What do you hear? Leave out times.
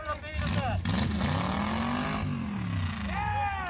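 Demolition-derby pickup truck engines revving repeatedly.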